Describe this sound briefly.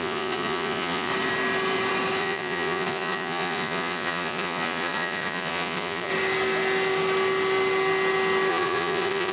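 A 9-amp Hoover SteamVac Widepath upright carpet cleaner running steadily as it is pushed over a rug. Its suction motor makes a constant whine with a steady tone.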